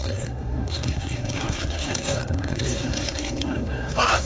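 Small reel of a mini toy fishing rod being cranked to bring in a hooked fish, with faint mechanical handling noise. A short sharp breath comes about four seconds in.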